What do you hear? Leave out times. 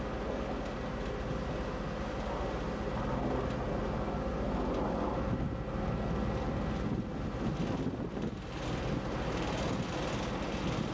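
Car ferry's engines and propellers running steadily underway: a constant drone with a steady hum through it, with wind buffeting the microphone.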